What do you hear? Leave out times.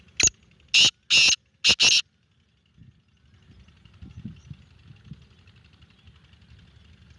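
Black francolin calling.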